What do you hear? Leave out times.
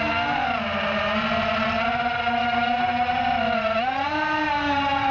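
Brushless motors of a 5-inch FPV quad spinning three-blade props, heard from its onboard camera.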